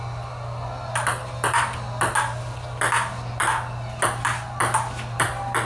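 Ping pong ball clicking against the table and paddles in a quick, steady rally, about two sharp clicks every half second. The clicks start after about a second and a half.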